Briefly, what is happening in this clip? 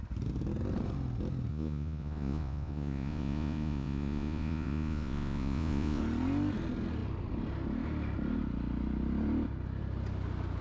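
Dirt bike engine running loud under way, its pitch rising and falling with throttle and gear changes.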